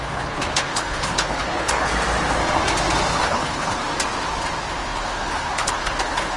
rain gutter, tyrševa - rain drop, one after another, quickly